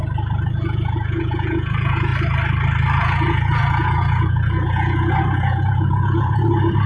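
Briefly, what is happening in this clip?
Tractor's diesel engine running steadily under way, heard close up from the driver's seat, with a low steady drone and some clatter.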